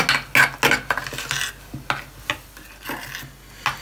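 Metal spoon stirring a thick mayonnaise and sour-cream sauce in a ceramic bowl, scraping and clinking against the bowl's sides. The strokes come quickly for the first second and a half, then only a few scattered clicks follow.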